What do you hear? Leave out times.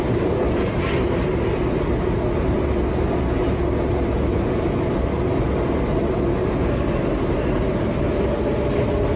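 Inside a suburban electric train carriage: steady rumble with a faint whine from the motors.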